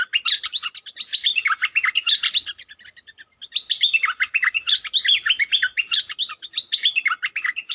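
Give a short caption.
Stripe-throated bulbul singing.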